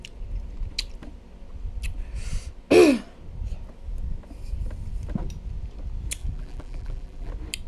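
Eating sounds: wet chewing of watermelon and clicks of a metal spoon scooping pieces from a hollowed watermelon half. About two and a half seconds in, a short hissing breath is followed by a brief vocal sound that falls in pitch, like a throat-clear or groan, the loudest moment.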